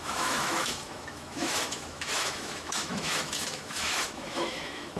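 Broom sweeping loose wood-shaving bedding across the floor in a series of irregular swishing strokes, with one sharp tap near the middle.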